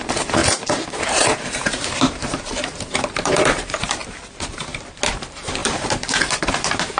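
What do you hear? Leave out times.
Cardboard cereal box being opened and its plastic inner bag handled, crinkling and rustling in irregular bursts with some tearing.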